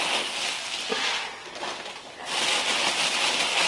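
Packing peanuts rustling as hands dig through them in a cardboard box, in two spells with a short lull in between.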